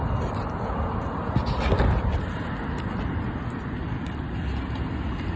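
Steady low rumble of road traffic, with a few faint brief knocks.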